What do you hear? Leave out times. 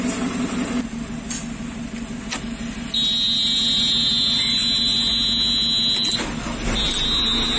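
Diesel engine of a JCB 3DX backhoe loader running steadily, heard across several short clips with abrupt changes.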